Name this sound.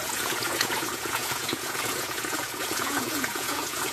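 water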